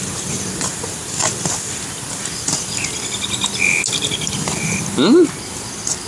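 An insect chirping in short, rapid pulses from about two and a half to four and a half seconds in, over faint mouth clicks from someone eating with his hands. About four and a half seconds in comes a short rising "mm" from the eater, the loudest sound.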